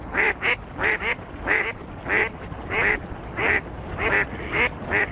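Duck quacking over and over, about two quacks a second.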